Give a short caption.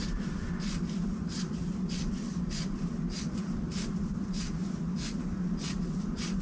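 Scissors snipping through fusible quilt batting.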